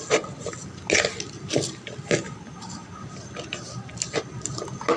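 A spoon stirring a moist mashed potato and fish filling with chopped vegetables and spices in a bowl: irregular soft squishes and scrapes, with a few sharper clicks.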